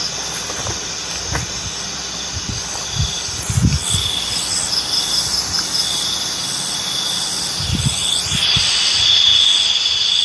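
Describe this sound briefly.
Night insect chorus.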